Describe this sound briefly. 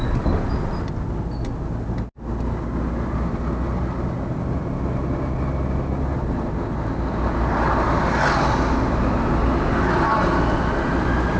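Road noise of a vehicle driving: a steady low rumble with several brief louder swells.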